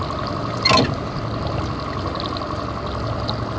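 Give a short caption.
Outboard motor running steadily at trolling speed with a constant hum and whine, water washing around the stern. A few sharp knocks on the boat cut through.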